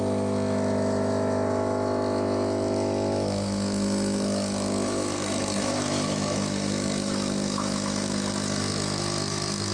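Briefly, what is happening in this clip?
Sage (Breville) Oracle Touch espresso machine's pump running steadily while it pulls an espresso shot. The pump hums evenly.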